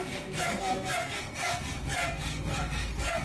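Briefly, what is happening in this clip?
KDK W40Y 16-inch wall fan running.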